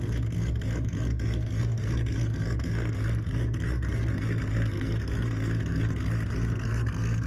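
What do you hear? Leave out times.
2003 Mustang SVT Cobra's built DOHC modular V8, with a 2.9 L Whipple supercharger, Kurgan custom-grind cams and Kooks long-tube headers, idling steadily with a choppy, lumpy cam idle through the exhaust.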